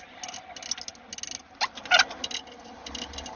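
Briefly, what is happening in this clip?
Ratchet clicking of a click-type torque wrench in short, irregular runs as fuel injector and fuel rail bolts are tightened to final torque.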